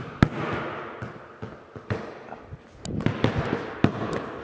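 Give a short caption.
Basketballs bouncing on a concrete floor and hitting the backboard and rim. There are many irregular sharp impacts, each echoing in a large, bare, metal-walled barn.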